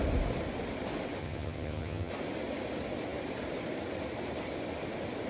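Explosive charge going off under river ice: one sudden, deep boom at the very start, dying away within about half a second. A steady rushing noise follows and runs on after it.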